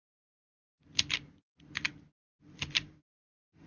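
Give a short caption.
Georgi stenographic keyboard being typed in steno chords: short clusters of key clicks, each a chord pressed together and released, with irregular pauses between strokes.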